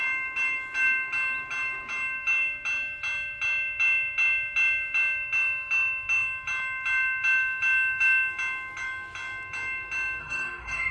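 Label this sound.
railroad crossing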